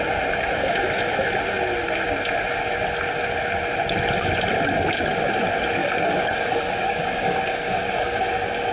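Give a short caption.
Underwater ambience heard through a camera housing.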